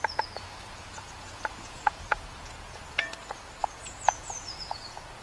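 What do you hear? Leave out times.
Minced meat sizzling in a cast-iron Dutch oven over a campfire, a steady hiss.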